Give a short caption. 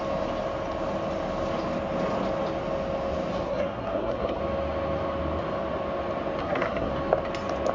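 Small clicks and taps of shellfish, shrimp and utensils being handled on a wooden cutting board, over a steady hum.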